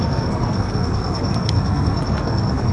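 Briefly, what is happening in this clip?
Close-up of a cat eating soft raw food, with irregular short wet clicks and smacks from its lapping and chewing.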